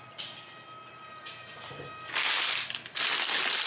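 Takeout food packaging crinkling and rustling as it is handled, in two loud spells starting a little past halfway, with a short break between them.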